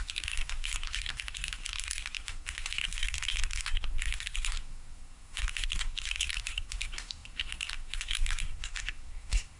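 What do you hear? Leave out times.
Typing on a Keychron Q3 aluminium-plate, gasket-mount keyboard with lubed Cherry MX Black Hyperglide linear switches and Drop DCX Modern Dolch keycaps: runs of quick keystrokes broken by a few short pauses.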